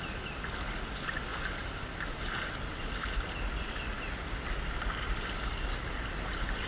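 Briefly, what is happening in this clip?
Creek water sloshing and gurgling against a kayak's hull as it moves downstream, with small splashes from paddle strokes dotted through, over a steady low rumble.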